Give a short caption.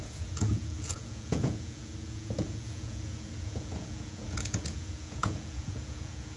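Plastic RV power cord hatch being handled as the cord is worked into it and the lid closed: a string of irregular clicks and knocks, over a steady low hum.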